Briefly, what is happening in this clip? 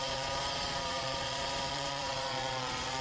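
Two-stroke chainsaw running at full throttle, ripping lengthwise along a log in a freehand milling cut.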